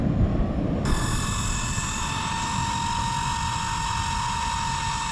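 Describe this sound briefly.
Wind and surf.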